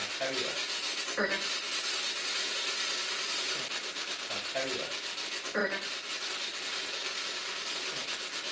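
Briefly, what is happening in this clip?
Handheld P-SB7 spirit box sweeping through radio frequencies.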